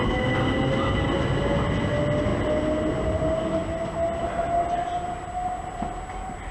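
Southern electric multiple unit pulling away: its traction motors give a whine that rises steadily in pitch as it accelerates, over the low rumble of the wheels, and the whole sound fades as the train draws away.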